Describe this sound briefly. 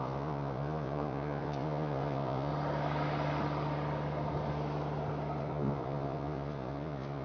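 A steady, unchanging low engine hum with a constant drone.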